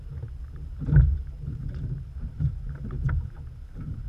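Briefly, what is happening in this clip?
Wind and lapping water against a small drifting fishing boat: a steady low rumble with several louder knocks.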